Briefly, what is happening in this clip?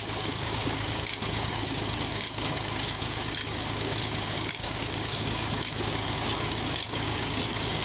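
Fiat 480 tractor's diesel engine running steadily under load, driving two tubewell pumps through a long belt and shaft, with water gushing out of a 7-inch delivery pipe into a concrete tank.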